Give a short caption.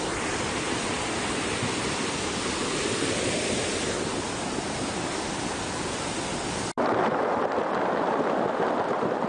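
Rushing, churning water of a tidal bore wave surging up a river, a loud steady noise that shifts in character at each cut.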